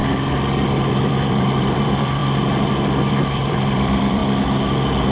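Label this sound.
tractor engine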